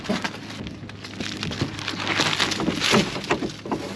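Used blue painter's tape crinkling and crackling as it is gathered up in the hands and pushed into a trash bin, irregular and continuous, with a sharp knock near the end.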